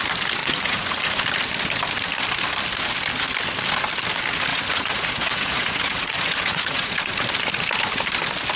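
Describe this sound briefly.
Wood fire of burning logs crackling steadily: a dense run of small sharp pops and snaps over a steady hiss.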